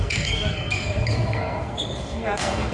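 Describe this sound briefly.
Badminton rallies: rackets striking a shuttlecock with sharp cracks at irregular intervals, along with players' footfalls thudding on a wooden court, in a large echoing hall with background chatter.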